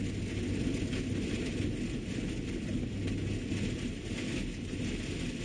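Steady road noise inside a moving vehicle's cab: the engine's low hum and the tyres running on a snow-covered road.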